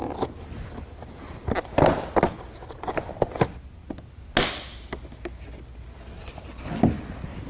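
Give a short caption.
Plastic retaining clips snapping loose as a plastic bumper cover section is pried and pulled off a Jeep Gladiator's factory rear bumper. A dozen or so sharp snaps come at uneven intervals, with quieter rubbing and handling of the plastic between them.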